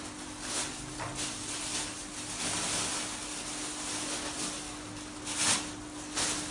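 Baby macaque picking at and chewing lotus seed pods: soft rustling and crunching of the green pods, with a louder rustle about five and a half seconds in, over a steady faint hum.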